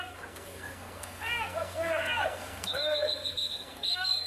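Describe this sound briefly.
Scattered shouts and calls from water polo players and spectators over a steady low hum.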